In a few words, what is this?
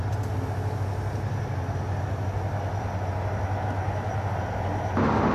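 background rumble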